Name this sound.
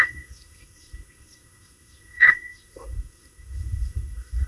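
francolin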